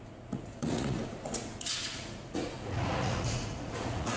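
A plastic cable tie sealing a hard plastic tool case snapping as a utility knife cuts through it about a second in, followed by scattered clicks and scraping as the plastic case is handled.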